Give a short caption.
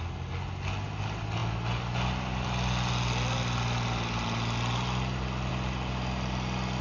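Diesel farm tractor engines working under load, pulling a weight sled. First an International Harvester Turbo holds a steady note.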